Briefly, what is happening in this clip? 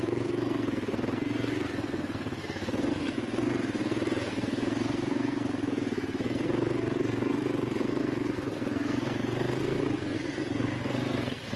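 Yamaha TW200's single-cylinder four-stroke engine running steadily while the bike is ridden off-road, its revs rising and falling a little.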